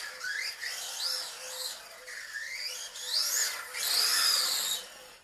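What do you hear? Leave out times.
Racerstar 2845 5900kv brushless motor of an LC Racing short-course RC truck, running on a 2S LiPo: a high-pitched electric whine that rises and falls again and again as the throttle is worked.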